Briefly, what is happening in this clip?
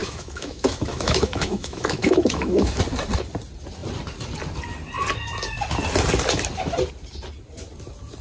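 Pigeons bathing.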